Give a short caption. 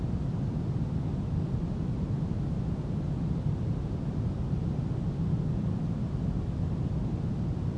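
Steady pink noise: an even, unbroken rush, strongest in the low range, with no changes.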